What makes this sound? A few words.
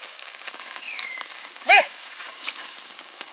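plough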